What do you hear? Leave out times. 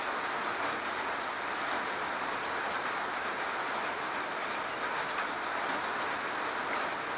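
Steady rain falling on a garage roof.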